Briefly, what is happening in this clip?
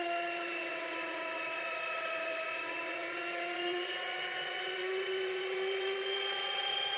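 Compressed-air Tesla turbine with lexan blades whining at very high speed. Its pitch sags, holds.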